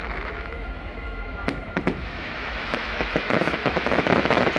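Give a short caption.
Fireworks going off.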